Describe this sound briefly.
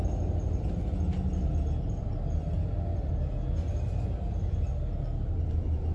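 City bus driving, heard from inside the passenger cabin: a steady low rumble of engine and road noise.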